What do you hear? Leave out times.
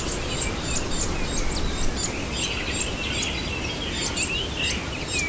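Mixed songbird chorus: many short chirps, trills and calls from several birds at once.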